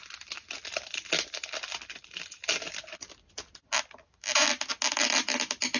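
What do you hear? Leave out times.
Clear acrylic standee pieces clicking and rubbing against each other as they are handled.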